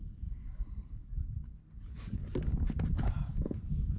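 Small parts being handled and screwed together by hand: a few light clicks and taps in the second half, over a low steady rumble.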